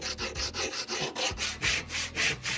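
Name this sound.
hand tool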